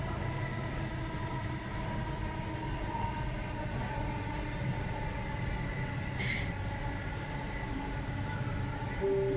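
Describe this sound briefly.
Bangalore Namma Metro train running on its elevated track, heard from inside the carriage.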